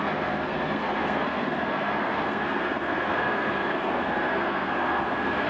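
A large formation of helicopters flying over: a steady, dense noise of rotors and turbine engines with a thin, steady high whine on top.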